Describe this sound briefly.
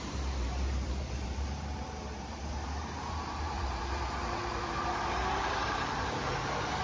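A fire engine's diesel engine rumbling low as the apparatus pulls out onto the street.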